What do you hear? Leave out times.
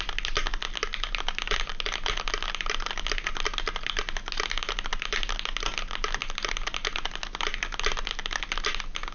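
Continuous fast typing on a custom mechanical keyboard, a KBD75 v3.1 with lubed Gateron X linear switches on a brass plate and GMK keycaps: a dense run of keystroke clacks.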